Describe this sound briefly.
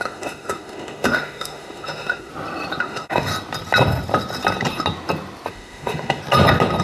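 Chandelier chain and ceiling-canopy hardware being handled.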